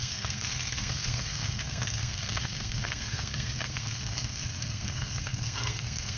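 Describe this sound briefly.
Oiled potato slices and cheese-topped burger patties sizzling in a cast-iron grill pan, with a few light clicks of metal tongs and a low steady rumble underneath.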